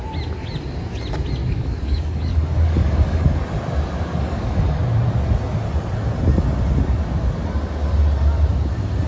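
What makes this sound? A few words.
wind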